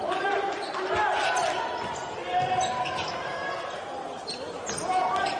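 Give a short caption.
Basketball being dribbled on a hardwood gym court during live play, mixed with short shouts and voices from players and the crowd.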